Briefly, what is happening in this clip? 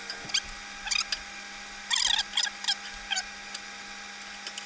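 Scattered light metal clicks and clinks as acorn lug nuts are handled and started by hand on a wheel hub's studs.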